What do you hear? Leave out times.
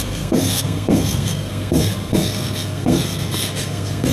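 Handwriting on a board: about eight short, quick pen strokes, spaced unevenly.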